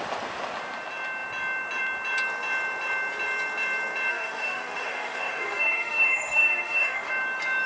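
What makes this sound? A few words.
crossing bell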